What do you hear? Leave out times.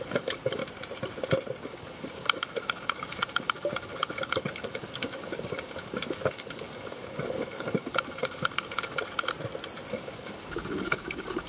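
Underwater ambience picked up by a camera beneath the sea: a steady hiss with dense, irregular crackling clicks.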